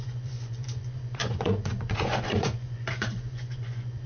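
Clear plastic top loader and trading card being handled by hand, giving a short cluster of light plastic clicks and rustles in the middle, the two sharpest about a second apart, over a steady low hum.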